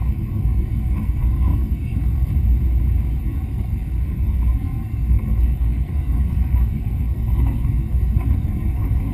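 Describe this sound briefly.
Steady low rumble of engine and airflow heard inside the cabin of a Boeing 777-200 descending on final approach with its flaps extended.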